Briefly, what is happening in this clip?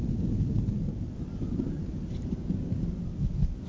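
Thunder from a summer thunderstorm: a long, loud, low rumble that breaks in suddenly and keeps rolling, swelling again a few times, with rain hissing underneath.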